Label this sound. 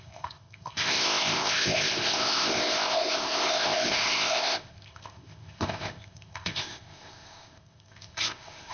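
water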